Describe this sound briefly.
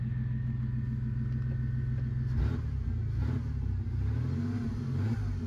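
Chevrolet 4.3-litre V6 running through a glasspack-type muffler, which gives it a little bit of sound.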